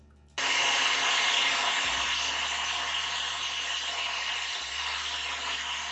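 Oster countertop blender switched on about half a second in and running steadily, grinding cooked tamarind pulp with a little water.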